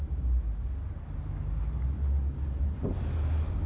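Outboard engines of a 42-foot Yellowfin center-console boat running at low speed: a steady low rumble.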